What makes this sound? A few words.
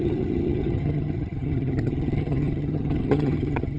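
dirt bike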